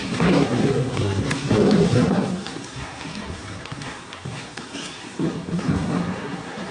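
Irregular thuds and footsteps of several performers moving on a stage floor, loudest in bursts about half a second, two seconds and six seconds in.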